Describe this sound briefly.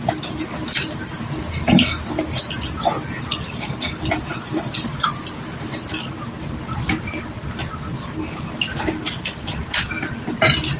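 Chopsticks clicking against a plate and chewing while eating noodles.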